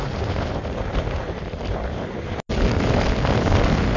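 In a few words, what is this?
wind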